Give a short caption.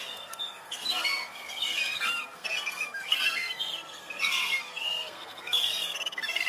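A large flock of gulls calling.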